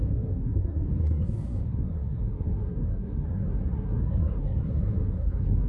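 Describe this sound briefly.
Car driving at road speed, heard from inside the cabin.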